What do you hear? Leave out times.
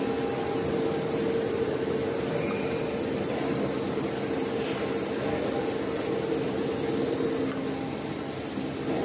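Steady machinery hum in a welding workshop.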